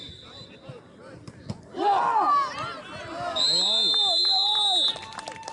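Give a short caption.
Spectators and players shouting and cheering excitedly during a youth American football play.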